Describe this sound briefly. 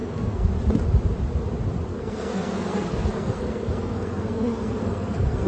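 Honey bees buzzing around an open hive: the steady drone of many wingbeats from a mass of bees in the air and on the frames.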